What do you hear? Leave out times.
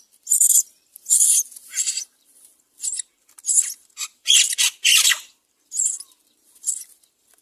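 Myna nestlings' begging calls.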